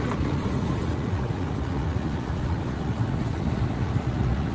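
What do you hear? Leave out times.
A steady low hum with an even rushing noise, like a fan or motor running, and a few light clicks.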